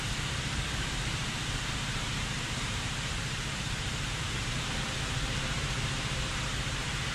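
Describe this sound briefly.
Steady low hum with an even hiss of background noise, unchanging throughout.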